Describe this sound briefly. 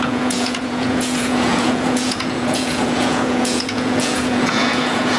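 Robotic wire-bending cell at work: a steady hum under frequent sharp clicks and knocks as the bending head works the steel wire.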